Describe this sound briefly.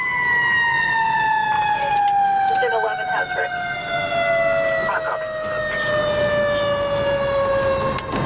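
Fire truck siren wailing over the rig's engine and road noise.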